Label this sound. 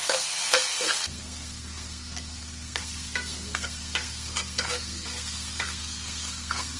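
frying food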